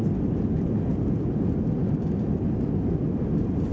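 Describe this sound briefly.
Airbus A320 engines at takeoff thrust during the takeoff roll, a steady low roar mixed with runway rumble, heard from inside the cabin over the wing.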